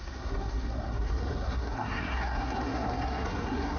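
A heavy vehicle engine, the chasing bus, rumbling low and loud; it swells about half a second in and then keeps going steadily.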